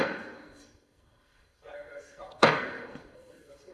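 Two cornhole bags landing on a wooden cornhole board about two and a half seconds apart, each a sharp thud that rings out with echo. A short bit of voice comes just before the second.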